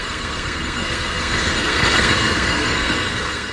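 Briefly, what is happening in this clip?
A car driving.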